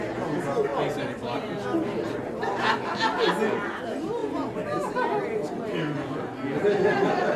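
Indistinct chatter: several people talking at once in low voices, with no single voice standing out.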